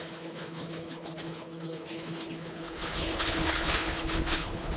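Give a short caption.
Candied sweet potato chunks clicking and scraping on a perforated metal tray as they are tipped from a wok and spread out by hand, over a steady hum from the stall's equipment.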